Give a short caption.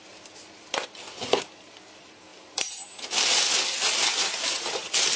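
Workshop handling sounds: metal parts clinking and knocking on a steel bench.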